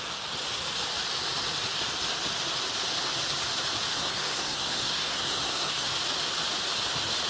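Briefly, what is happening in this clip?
Small forest waterfall cascading down a rock chute: a steady rushing hiss of falling water.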